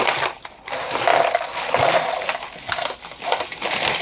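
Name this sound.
snack bag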